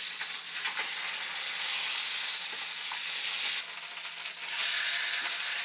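Food sizzling and frying in a pan on the stove, a steady hiss that gets louder about a second before the end.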